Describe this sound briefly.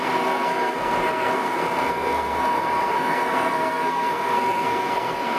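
1935 Singer R1 vacuum cleaner starting with a click.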